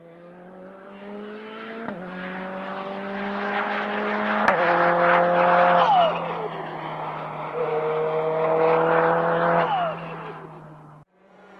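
Hyundai RM19 prototype's mid-mounted turbocharged four-cylinder engine pulling hard through two upshifts, each marked by a sharp crack, then its pitch drops away as the throttle is lifted. It builds again and falls off once more before the sound cuts off suddenly.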